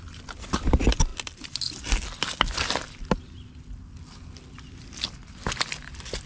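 Rubber boots stepping over rocks and debris on a muddy riverbank: irregular crunches and knocks, the loudest a second or two in.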